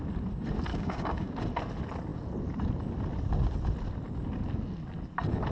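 Mountain bike running fast down a dirt singletrack: a steady rumble of tyres and rushing air, with the bike rattling and clicking over bumps, and a sharp knock near the end.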